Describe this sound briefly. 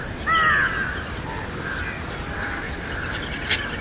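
Marsh birdsong.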